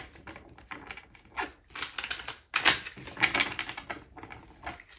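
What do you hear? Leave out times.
A tarot deck being shuffled by hand.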